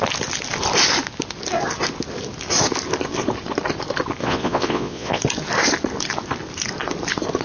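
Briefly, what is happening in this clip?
A person biting into and chewing a crispy fried food, picked up close on a clip-on microphone: a steady crackle of small crunches.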